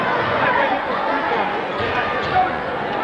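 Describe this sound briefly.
Spectators chattering in a school gymnasium.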